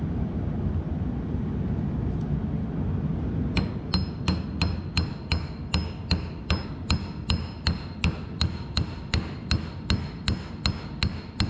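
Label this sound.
hammer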